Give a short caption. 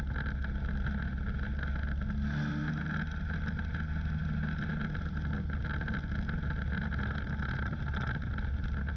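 A race car's engine running hard, heard from inside the cockpit: a dense, steady drone with rattle and wind noise.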